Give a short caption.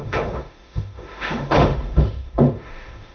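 Heavy hardcover encyclopedia volumes knocking and thudding against the bathtub and against each other as they are shifted and laid in, with rustling between the knocks.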